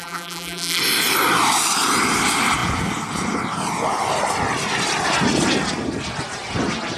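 Turbine engine of a large radio-controlled F-16 model jet whining as it makes a fast pass, getting louder about half a second in with its pitch sliding as it goes by, then climbing away.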